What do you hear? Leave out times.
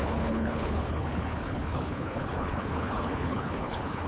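Outdoor city ambience.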